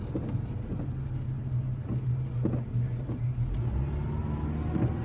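Engine and road noise heard from inside a moving vehicle's cabin: a steady low drone that drops lower about two-thirds of the way through, with a few faint clicks.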